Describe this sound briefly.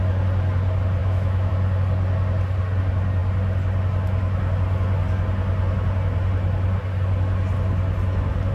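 Car ferry's engines droning steadily with a deep, even hum, heard from the open deck with wind on the microphone.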